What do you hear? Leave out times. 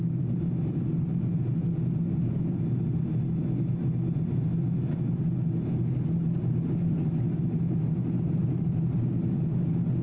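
Steady cabin noise inside a Boeing 777-200 in flight: an even, low rumble of jet engines and airflow heard from a window seat over the wing.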